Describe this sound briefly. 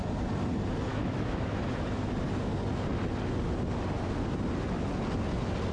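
Quad bike engine running steadily at cruising speed, with wind noise on the microphone.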